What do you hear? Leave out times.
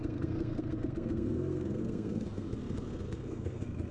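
KTM 300 XC two-stroke dirt bike engine under the rider, revving up and dropping back again and again as the throttle is worked.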